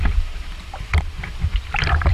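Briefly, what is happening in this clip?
Water sloshing and splashing as people wade waist-deep through a narrow cave passage, in irregular surges with each stride, over a steady low rumble.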